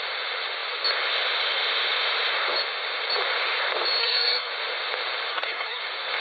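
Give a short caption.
Malakhit DSP shortwave receiver in AM mode being tuned across the 3 MHz band, giving out steady band-limited hiss and static. Faint whistles and snatches of signal pass by as it crosses stations.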